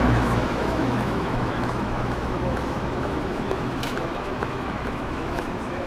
Hradec Králové, Czech Republic - Summer City Night Walking